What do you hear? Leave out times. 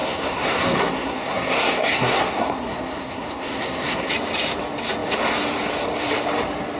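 Paper towel rubbing and rustling over the cast housing of an electric car's rear drive unit in a gloved hand, in short irregular strokes, wiping off spilled transmission fluid around the fill plug.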